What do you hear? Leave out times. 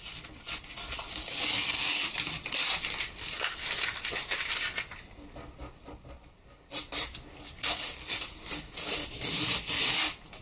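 Masking tape being peeled off card.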